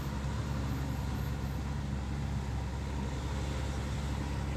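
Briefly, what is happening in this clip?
Heavy diesel truck engine running steadily on engine brake (Jake brake) on a downhill descent, heard from inside a cab.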